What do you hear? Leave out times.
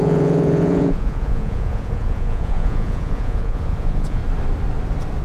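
Ford 5.0 L Coyote V8 in a 1960 Ford F250 crew cab pulling hard, heard from inside the cab.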